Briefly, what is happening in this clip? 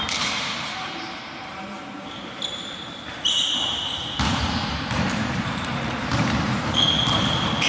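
Live basketball game on a hardwood court: the ball bounces, sneakers squeak in short high chirps scattered throughout, and players call out now and then.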